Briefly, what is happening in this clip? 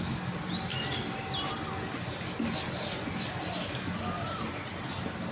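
Small birds chirping again and again in short calls and little rising and falling whistles, over a steady low hum.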